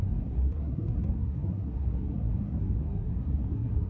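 Airbus A320's IAE V2500 engines and airflow heard from inside the cabin on final approach: a steady, low rumble.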